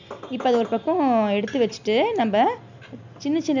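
Stainless steel lid clinking a few times against a small steel pan as it is lifted off, near the start, followed by a woman talking.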